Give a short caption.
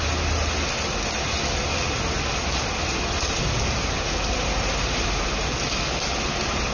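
Stick (electrode) arc welding on a vertical steel plate: the arc gives a steady crackling sizzle with fine, fast ticks and no breaks.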